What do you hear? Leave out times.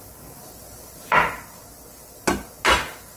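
Chef's knife cutting shiitake mushrooms into quarters on a wooden cutting board.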